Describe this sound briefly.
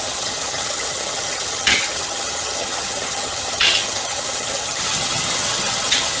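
Turkey browning in olive oil in a pot, a steady low sizzle.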